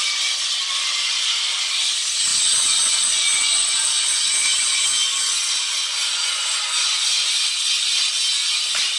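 Steady, high-pitched hiss of workshop noise. Near the end a single sharp click comes as the stud welding gun fires a stud into the steel plate.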